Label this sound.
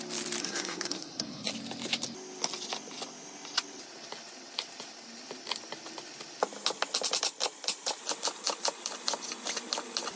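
knife chopping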